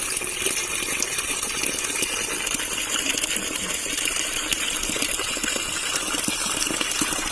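Running water flowing steadily with an even rushing sound.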